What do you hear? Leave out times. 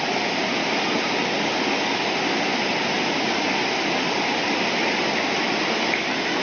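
Steady rush of river rapids pouring over rocks close by: a constant, even wall of water noise with a few faint brief clicks over it.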